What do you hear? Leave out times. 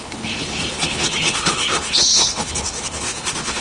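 Small scratching and tapping sounds of marking out a wooden block with a steel rule and scribe.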